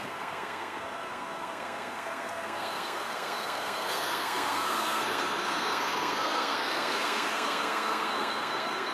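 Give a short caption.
Trams and road traffic passing on a city street: a steady rush of rolling wheels, tyres and engines, swelling as vehicles pass close.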